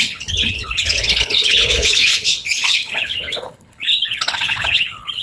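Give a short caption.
Several pet budgerigars chirping and chattering without a break, with a few low thumps among the calls.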